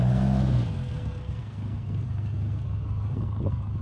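Engine of a small off-road rally car running as the car drives slowly past, a steady low hum that is louder for about the first half second.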